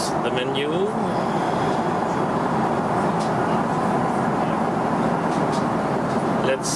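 Steady cabin noise of a Boeing 777-300ER airliner in flight: an even rush of airflow and engine noise with no change in level.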